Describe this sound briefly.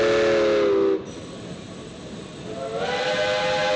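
Three-chime steam whistles of geared steam locomotives. One whistle sounds two long, loud blasts with a short break between them.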